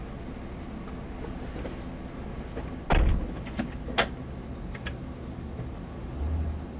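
Steady low running noise of a police patrol car, heard inside the cabin. About two and a half seconds in there is a loud, heavy thump, followed about a second later by two sharp clicks, and near the end a brief low hum.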